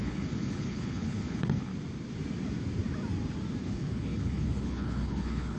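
Aerial fireworks display: one sharp shell burst bang about one and a half seconds in, over steady low background noise.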